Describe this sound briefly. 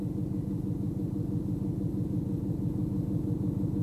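A steady low mechanical drone with a fast, even throb, like an engine running, slowly growing louder.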